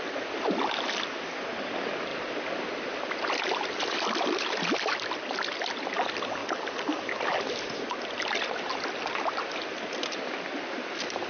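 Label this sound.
creek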